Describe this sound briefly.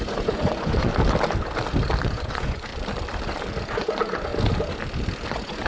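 Mountain bike riding down a loose, rocky trail: tyres rolling over stones, with the bike rattling and clicking on every bump.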